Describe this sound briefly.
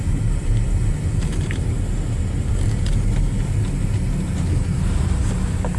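Car driving, heard from inside the cabin: a steady low rumble of engine and tyres.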